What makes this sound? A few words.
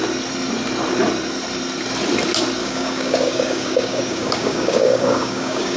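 juicer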